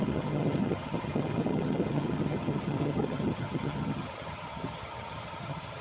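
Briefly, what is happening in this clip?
Desktop 3D printer running as a print finishes.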